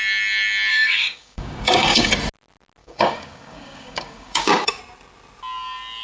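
Electric hair clipper buzzing, cut off about a second in, followed by a brief rustle and a few sharp clicks; a fainter steady buzz returns near the end.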